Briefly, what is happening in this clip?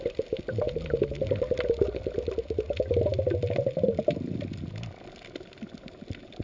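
Underwater sound on a coral reef: scattered sharp clicks and cracks over a low background.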